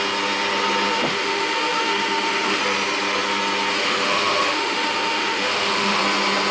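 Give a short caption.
Bosch bench drill starting up and running at slow speed, its bit drilling into an aluminium alloy bar held in a machine vise.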